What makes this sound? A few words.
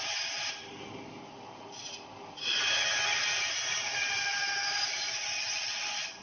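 band saw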